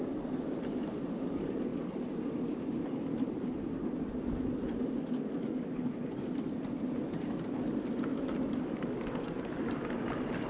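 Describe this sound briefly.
Miniature railway locomotive running steadily with a continuous engine hum.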